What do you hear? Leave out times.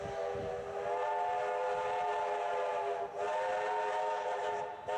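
Victorian Railways steam locomotive's multi-note chime whistle sounding a long series of blasts.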